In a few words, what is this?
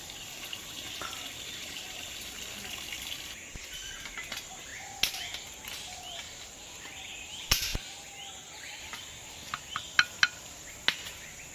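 water pouring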